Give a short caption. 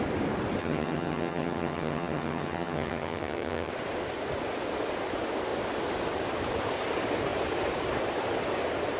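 Ocean surf: waves breaking and washing up a beach in a continuous rushing wash that swells and eases gently.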